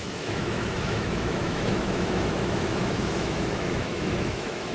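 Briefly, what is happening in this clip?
Storm wind and surf during a hurricane: a steady rushing noise with heavy wind buffeting rumbling on the microphone.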